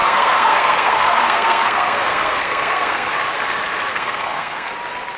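Hall full of schoolchildren applauding at the end of a presentation, the clapping loudest at first and fading away toward the end.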